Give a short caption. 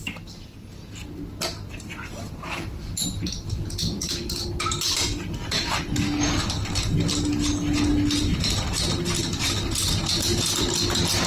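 Small, quick clicks and taps of gloved hands handling the compression tester's hose fitting and parts on the cylinder head of a bare engine, as the gauge is moved from one cylinder to the next. A faint hum comes and goes behind it.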